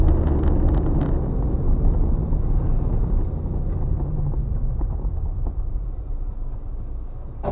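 Vehicle engine and road noise, a steady low rumble, with a sharp knock about seven and a half seconds in.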